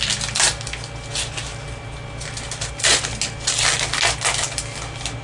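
Plastic wrapper of a Donruss baseball card pack being torn open and crinkled by gloved hands. It comes in several short, faint crackling bursts with quiet gaps between.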